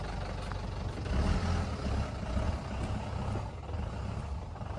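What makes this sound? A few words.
vehicle engine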